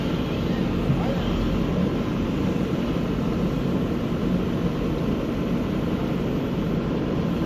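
JCB backhoe loader's diesel engine running steadily under load while the backhoe digs wet mud, heard from inside the operator's cab.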